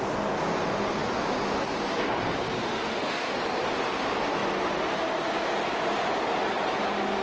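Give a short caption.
NYC R42 subway cars running through an underground station: steady loud rumble of steel wheels on rail and traction motors.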